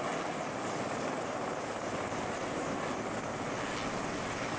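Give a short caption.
Medium firefighting helicopter hovering low overhead while its Bambi bucket dips into the river to fill, its rotor and turbine noise loud and steady.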